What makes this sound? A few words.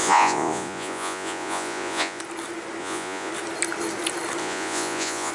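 dog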